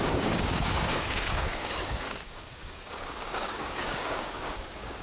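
Skis scraping and carving over chopped-up snow on a downhill run, with wind rushing over the action camera's microphone. A loud surge of scraping about half a second in, then softer swells as the turns go on.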